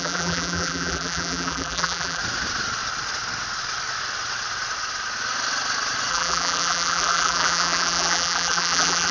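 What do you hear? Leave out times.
Dirt bike engine running under load on a rough, stony trail climb, the throttle rising and easing, with knocks and rattles from the bike over the bumps.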